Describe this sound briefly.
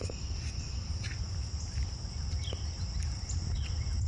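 Steady insect chorus: a constant high-pitched trill.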